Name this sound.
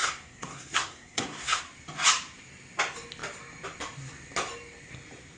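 scraping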